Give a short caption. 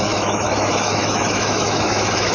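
A large military transport helicopter running close by, its turbine whine and rotor beat steady.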